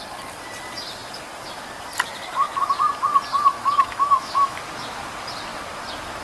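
Zebra dove cooing: a quick run of about seven short, even, rise-and-fall notes lasting about two seconds. Faint high chirps sound throughout, and there is a single click just before the cooing.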